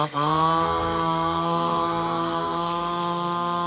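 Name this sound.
brush cutter engine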